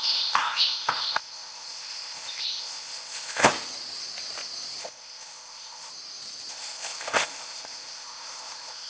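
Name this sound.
tool strikes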